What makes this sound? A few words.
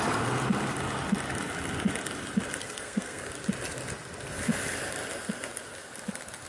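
footsteps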